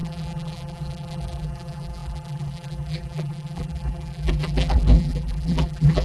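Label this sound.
car seat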